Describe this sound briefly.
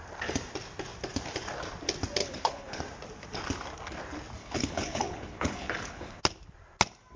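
Paintball markers popping irregularly across the field, with faint voices in the background.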